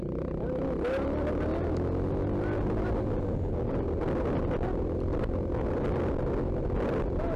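Trail motorcycle engine running while riding, its note wavering up and down with the throttle, with some wind on the microphone.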